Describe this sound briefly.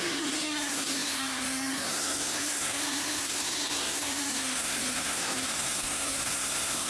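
Light super stock pulling tractor's turbocharged engine running hard under load as it pulls the sled.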